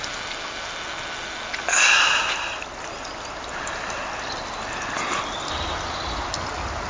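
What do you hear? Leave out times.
A person breathing close to the microphone.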